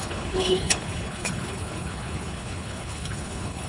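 Steady low rumble of a roadside food stall with street traffic, around a wok of water boiling on a gas burner. A few sharp clicks come in the first second and a half.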